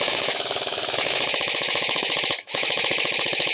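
Bravo RDW airsoft electric rifle with a Systema motor and a 7.4 V battery firing full-auto in a fast, even rattle: one long burst, a brief break, then a shorter burst that stops just before the end.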